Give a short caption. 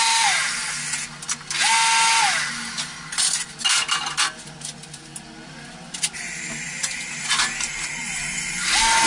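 Small electric blower feeding air into a handmade forge: it runs in two short bursts, each whining down as it stops.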